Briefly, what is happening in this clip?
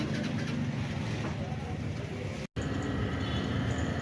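Busy street-market ambience.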